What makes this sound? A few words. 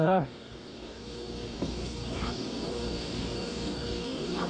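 background rumble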